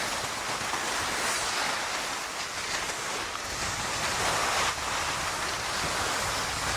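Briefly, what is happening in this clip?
Skis sliding over crusted spring snow, a steady scraping hiss.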